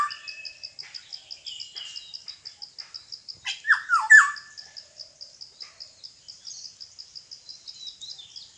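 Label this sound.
oriole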